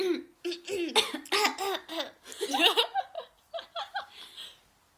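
Two young women laughing together in short repeated peals, fading out near the end.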